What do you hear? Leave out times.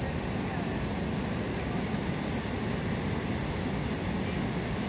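Waterfall and the rapids below it: a steady, unbroken rush of water pouring over rock ledges and churning through the pool.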